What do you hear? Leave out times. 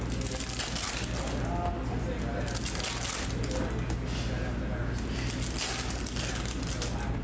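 Foil trading-card pack wrappers crinkling and cards being handled and shuffled into stacks, in irregular bursts of rustling, over a steady low hum.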